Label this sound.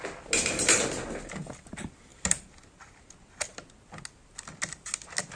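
model train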